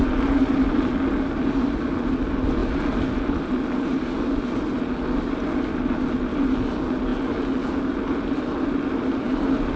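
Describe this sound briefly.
Bicycle riding on asphalt: the tyres roll with a steady low hum and wind rumbles on the microphone.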